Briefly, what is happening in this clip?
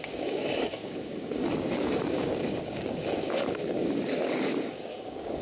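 Snowboard sliding and carving on packed, groomed snow.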